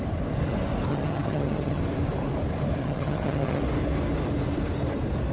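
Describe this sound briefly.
Autorack freight cars rolling past close by: steel wheels running on the rails in a steady, loud noise, with a faint steady tone over it.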